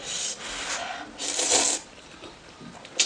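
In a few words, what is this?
noodle slurping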